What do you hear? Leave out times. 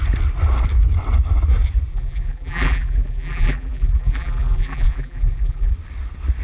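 Wind buffeting on the camera microphone as a snowboard runs down the slope, with the board hissing and scraping over the snow.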